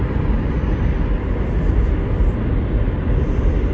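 Car on the move: a steady low rumble of road and engine noise.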